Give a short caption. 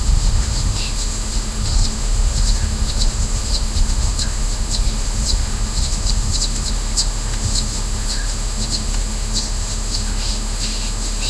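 Outdoor grassland ambience: a dense, continuous chorus of short, high-pitched chirps over a steady low rumble.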